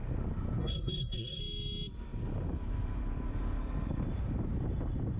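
A vehicle horn, most likely the riding motorcycle's own, sounds two short toots and then one longer blast about half a second in. Under it the motorcycle's engine rumbles steadily and wind rushes over the microphone.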